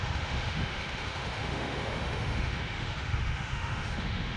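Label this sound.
chainsaw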